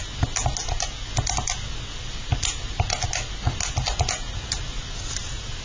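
Keys of a Texas Instruments TI-84 Plus graphing calculator being pressed: a quick, uneven string of short plastic clicks that stops about four seconds in.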